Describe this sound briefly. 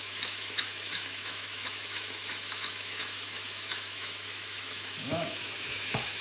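Pork mince sizzling steadily in a frying pan, with scattered small ticks.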